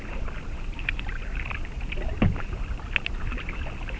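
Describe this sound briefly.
Double-bladed kayak paddle dipping into calm water, with irregular splashes and drips as the blades enter and leave the water.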